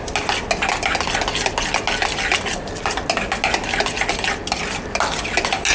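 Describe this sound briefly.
Metal spoon stirring and scraping a thick egg-yolk mixture in a stainless steel bowl, a steady run of quick clinks and scrapes.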